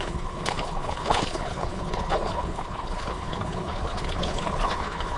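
Footsteps crunching on a dirt and leaf trail, irregular soft clicks over a steady low rumble.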